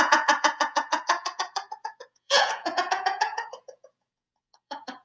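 A woman laughing heartily on the exhale as a laughter exercise. A long peal of rapid ha-ha pulses fades out, a second peal follows about two seconds in, and a short chuckle comes near the end.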